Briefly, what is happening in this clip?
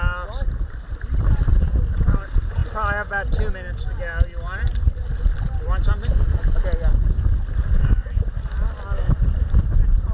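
Strong wind buffeting the microphone in a loud, steady rumble, with choppy waves slapping against a kayak's hull.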